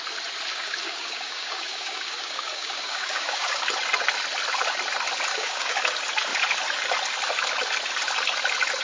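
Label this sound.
stream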